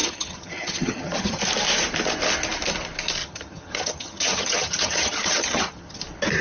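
Crinkling and rustling of thin plastic packaging as plastic model-kit sprues are handled and pulled out, in irregular bursts with louder rustles about halfway through and near the end.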